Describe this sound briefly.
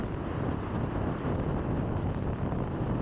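Steady road noise of a car travelling at speed: a constant low rumble of tyres and engine with no distinct events.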